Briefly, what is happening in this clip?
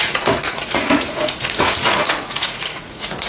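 A small plastic baggie and a paper note crinkling and rustling as they are handled and opened.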